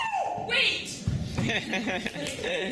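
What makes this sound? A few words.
taps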